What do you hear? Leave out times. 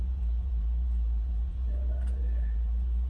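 A steady low hum, with a few faint clicks from foam airplane parts being handled.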